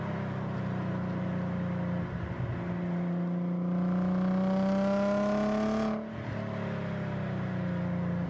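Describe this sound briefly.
Audi RS4's engine accelerating through the gears.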